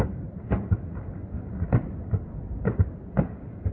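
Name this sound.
fireworks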